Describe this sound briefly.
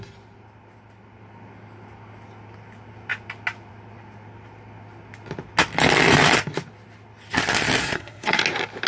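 A deck of tarot cards shuffled by hand in several short bouts of rustling, with pauses between them broken by scattered clicks and taps of the cards. A faint steady low hum runs underneath.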